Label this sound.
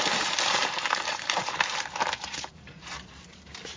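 rustling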